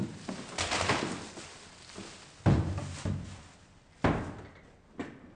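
A series of slams and thuds against a wooden desk, among scattered paper envelopes, with rustling between the hits; the loudest slams come about two and a half seconds in and again about a second and a half later.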